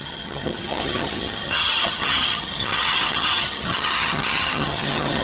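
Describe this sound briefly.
W class 4-8-2 steam locomotive moving slowly, its exhaust giving slow, evenly spaced chuffs.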